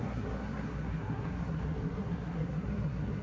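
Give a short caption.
Soviet-built M62 diesel locomotive's two-stroke V12 diesel engine running steadily with a deep, evenly pulsing throb as the locomotive moves slowly at low power.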